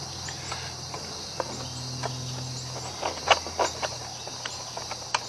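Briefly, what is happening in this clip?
Scattered metal clicks and clinks of a small wrench taking the three nuts off the recoil starter of a Briggs & Stratton 140cc engine.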